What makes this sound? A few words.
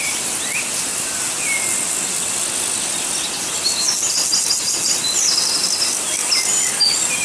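insects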